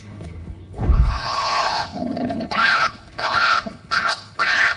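Koalas giving a run of short, harsh, loud calls, about two a second, after one longer rough call about a second in, as two adults scuffle on a tree trunk.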